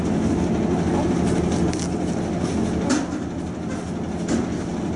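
Steady rumble and rattle of a moving shuttle bus heard from inside, with a few light knocks.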